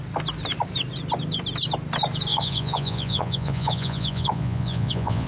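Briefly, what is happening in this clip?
Broody hen clucking on her nest.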